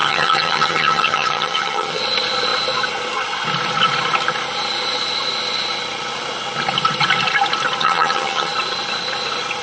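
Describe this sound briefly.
Underwater sound of scuba divers breathing through their regulators.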